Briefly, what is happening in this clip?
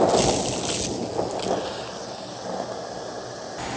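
Numatic Hetty canister vacuum cleaner running and sucking up scattered mess.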